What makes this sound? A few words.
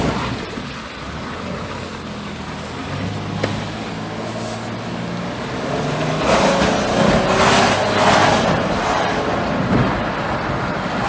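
minivan engine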